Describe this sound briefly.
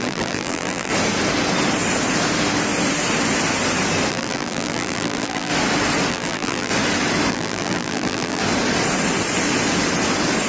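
ERW steel tube mill running in production: a loud, steady mechanical din with a steady hum under it.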